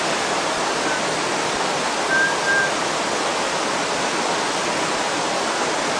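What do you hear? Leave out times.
Fast-flowing river current rushing steadily.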